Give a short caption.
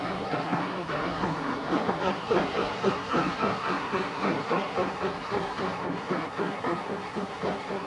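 GER E4 (T26) 2-4-0 steam locomotive working along a platform.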